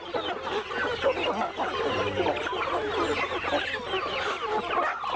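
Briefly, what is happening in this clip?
A large flock of country chickens, hens, roosters and half-grown young birds, clucking and calling over one another continuously.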